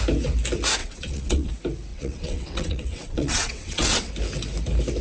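The awl of a Mikov Stovka pocket knife being twisted back and forth into a pine board: quiet, irregular scraping of steel on wood, with a few sharp clicks. The awl is not sharpened, so it bores slowly and with effort.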